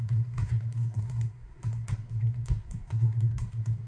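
Computer keyboard being typed on, irregular key clicks as an email address is entered, over a steady low hum.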